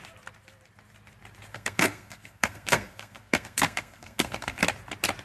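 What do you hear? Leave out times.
Body percussion by several people.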